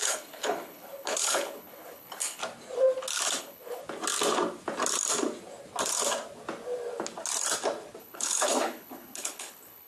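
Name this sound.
ratchet wrench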